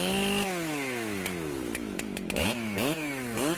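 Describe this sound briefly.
Husqvarna 394 two-stroke chainsaw cutting through a large log. The engine revs up and drops back again and again, with two long stretches of steady, lower running while the chain is pulling in the cut.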